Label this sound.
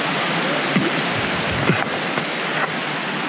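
ambient noise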